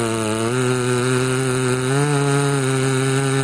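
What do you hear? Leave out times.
Stihl 084 two-stroke chainsaw with a 52-inch bar running at full throttle while cutting through a large log. Its engine note sags under load and picks back up several times.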